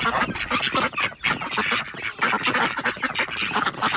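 A penned flock of domestic ducks and geese quacking and honking together, many calls overlapping without a break.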